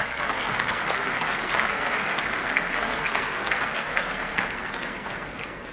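Audience applauding, starting at once and fading away near the end.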